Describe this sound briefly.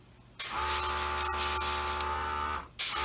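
Small airbrush compressor motor humming with a hiss of air, starting and stopping several times.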